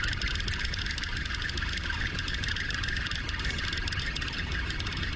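Spinning reel being cranked steadily, its gears giving a continuous whirring with fine rapid clicking over a low rumble.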